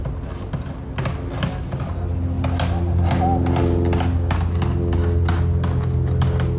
Soundscapes > Urban
street construction
how many kerrytown men does it take to mend a wall own sound recorded with iphone 16 pro voice memos app
airplane, cars, cicadas, ladders, or-crickets